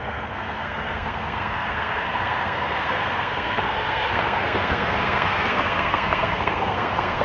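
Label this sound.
jet engine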